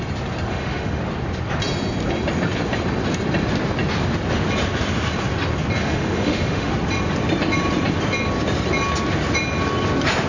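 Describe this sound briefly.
Freight train of covered hopper cars and a diesel switcher passing close by, wheels clicking over the rail joints over a heavy rumble.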